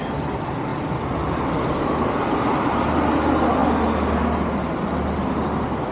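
City street traffic noise: a steady hum of passing vehicles, with a low engine rumble swelling in the middle and a thin high whine coming in about halfway through. Voices murmur in the background.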